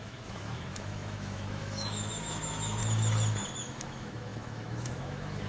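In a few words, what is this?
car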